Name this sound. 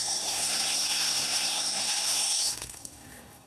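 hose nozzle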